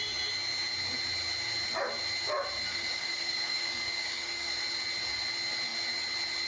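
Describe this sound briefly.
Primed electric water pump running steadily under load, a constant motor whine with a steady noise, building pressure toward its pressure-switch cut-off at about 30 psi.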